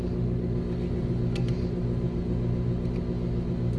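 Steady low electric hum, as of a motor or appliance running, with a few faint metal clicks about one and a half to two seconds in as pliers work at the valve of a small air-cooled engine.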